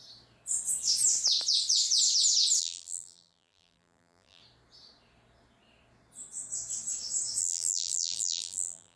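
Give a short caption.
Caged bananaquit (sibite) singing: a few short high chirps.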